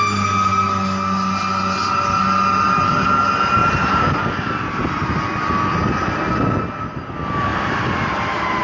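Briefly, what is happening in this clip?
Emergency vehicle sirens passing: a slow wail rising and falling.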